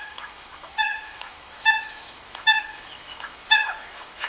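An animal's short, high-pitched calls, five of them about a second apart.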